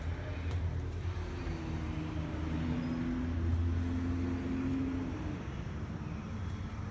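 A motor engine running, a low rumble with a steady hum that swells about halfway through and then eases off.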